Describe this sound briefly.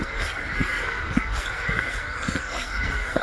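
Many crows cawing at once in a continuous clamour.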